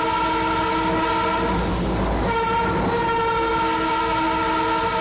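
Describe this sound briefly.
Darjeeling Himalayan Railway train horn.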